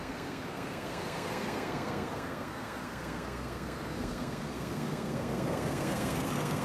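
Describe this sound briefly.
Street traffic passing.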